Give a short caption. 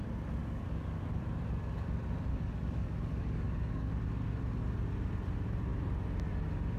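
A motor vehicle's engine running steadily: a deep, even sound that holds level, with no revving or passing.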